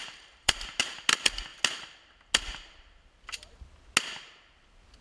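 A volley of shotgun shots from several waterfowl hunters firing together at passing ducks: about ten sharp blasts, uneven and overlapping, over roughly four seconds, each trailing off in a short echo.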